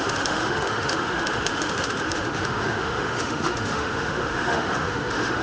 hatch chiles being roasted at farmers' market